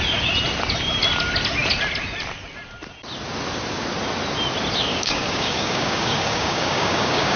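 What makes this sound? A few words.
birds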